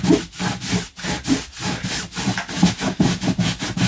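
A cloth rubbed hard back and forth over the satin-finished top of a Taylor GS Mini Koa acoustic guitar: rapid scrubbing, about two or three strokes a second, working grime and sweat build-up off the finish with Taylor Satin Guitar Cleaner.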